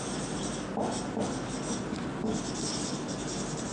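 Marker pen writing on a whiteboard: a soft scratching of the strokes, with three sharper strokes standing out in the first few seconds.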